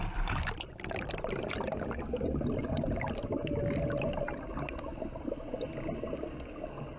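A baited camera station splashes into the sea about half a second in, followed by underwater bubbling and rushing water as it sinks, heard from a microphone below the surface.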